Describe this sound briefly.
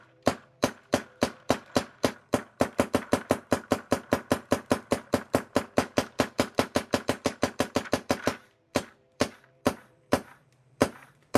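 BT TM15 paintball marker firing: a run of separate semi-auto shots, a short pause.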